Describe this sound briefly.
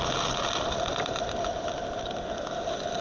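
Small live-steam model boat running under way.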